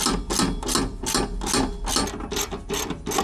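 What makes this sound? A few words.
ratchet wrench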